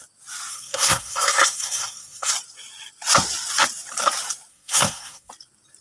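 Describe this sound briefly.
Long-handled harvesting chisel chopping into the fibrous frond bases and fruit-bunch stalk of a young oil palm to cut the ripe bunch loose.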